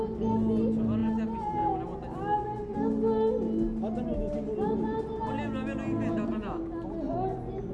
Girl Singer, HIgh Street, Worcester, UK
Street sounds then a girl singer on the other side of the road performs over conversations and other random noise. Another experiment with long recordings.
MixPre 6 II with 2 Sennheiser MKH 8020s.
Worcestershire, England, United Kingdom, 26 August 2022, ~12:00